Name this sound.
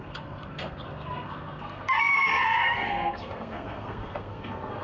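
chicken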